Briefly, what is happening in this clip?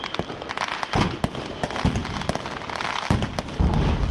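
Fireworks going off.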